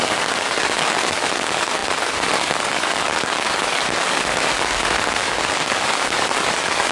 Soundscapes > Nature
Rain drips onto the tent roof during the night.